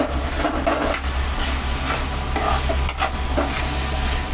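A spatula stirring and scraping chicken fry around a kadai in irregular strokes, mixing in ground spice powder, over the sizzle of the chicken frying in its own oil. A steady low hum runs underneath.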